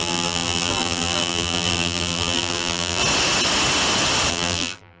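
Small hybrid rocket engine, paraffin wax fuel burning with gaseous oxygen, firing with a loud, steady rushing roar. The sound cuts off suddenly about four and a half seconds in, leaving a faint fading tail.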